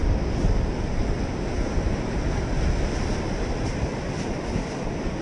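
Steady rumble of wind buffeting the microphone, mixed with the wash of breaking surf.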